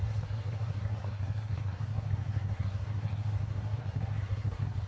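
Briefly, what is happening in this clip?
KTM 790 Duke's parallel-twin engine idling steadily through an Akrapovic slip-on exhaust.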